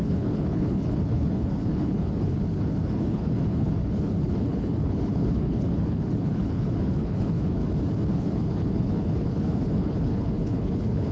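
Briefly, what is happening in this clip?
Boeing 737-800 cabin noise from the CFM56-7B engines and airflow: a loud, steady rumble.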